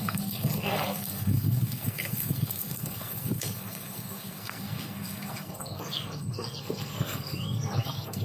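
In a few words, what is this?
chicken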